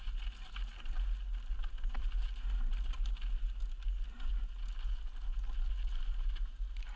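Wind buffeting the microphone of a mountain bike descending rocky dirt singletrack, with tyres crunching over loose stones and scattered small clicks and rattles from the bike.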